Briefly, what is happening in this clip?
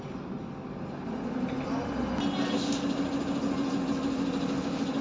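Cabin noise of a VMZ-52981 trolleybus under way.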